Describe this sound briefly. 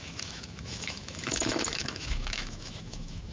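Dry, chalky soap chunks crushed and broken apart between gloved fingers: crisp, crumbly crunching in irregular bursts.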